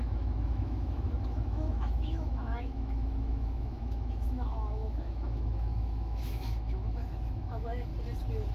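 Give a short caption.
Leyland Leopard bus's underfloor diesel engine running with a steady low rumble, heard from inside the passenger saloon, with passengers chattering over it.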